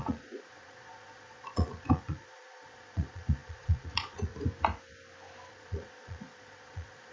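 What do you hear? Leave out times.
Computer keyboard keystrokes and mouse clicks, irregular dull taps while a button caption is typed in, over a steady low electrical hum.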